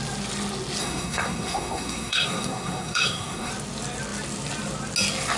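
Shredded roast pork sizzling as it is reheated in a metal pot while being stirred, with a spoon clanking sharply against the pot four times.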